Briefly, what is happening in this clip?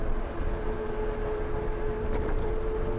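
Wind rumble and road noise while riding an Ola S1 Pro electric scooter.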